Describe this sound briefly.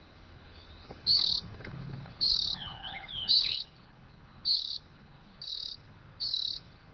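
Oriental magpie-robin calling.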